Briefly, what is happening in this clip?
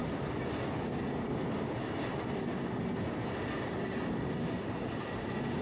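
A train running by on the tracks: a steady rumble with wheel clatter.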